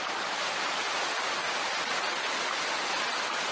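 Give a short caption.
Light rain falling steadily in a forest: an even hiss with scattered sharp ticks of single drops.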